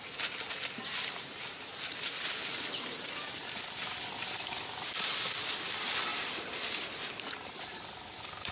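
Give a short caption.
Dry leaves and twigs rustling and crackling as small monkeys move about on the leaf litter, over a faint steady insect drone.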